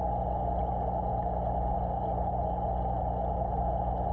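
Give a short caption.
Steady motor hum and rushing drone of aquarium equipment picked up through the water by a submerged camera, unchanging throughout.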